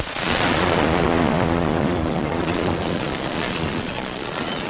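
A bomb explosion from an air strike: a sudden loud blast about a third of a second in, then a long rushing rumble that slowly fades, with scattered faint crackles in the later part.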